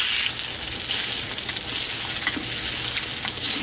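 Beaten eggs sizzling in a small rectangular tamagoyaki pan over a portable gas stove. Tongs stir and push them around, with a few faint scrapes against the pan.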